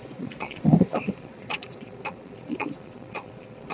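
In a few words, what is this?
pocket watch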